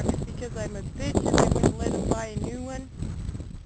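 Indistinct voices talking over wind buffeting the microphone.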